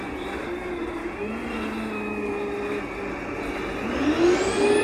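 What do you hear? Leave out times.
Wright Pulsar 2 single-deck bus on a VDL SB200 chassis, heard from inside the rear of the saloon while it accelerates. The engine and transmission whine rises in pitch and steps down at each gear change.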